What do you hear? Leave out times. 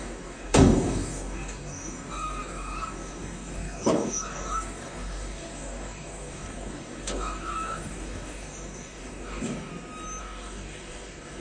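A crane's diesel engine running steadily, with several sharp bangs and knocks.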